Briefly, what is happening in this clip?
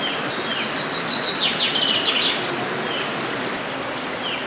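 Shallow forest stream running steadily.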